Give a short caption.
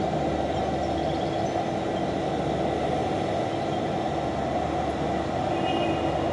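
Steady city background noise heard from a high balcony: a continuous rumble with a held hum, unchanging throughout, with a few faint high chirps.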